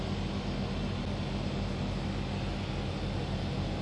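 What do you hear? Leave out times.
A steady, even machine hum, low and droning, like a motor or engine running at constant speed.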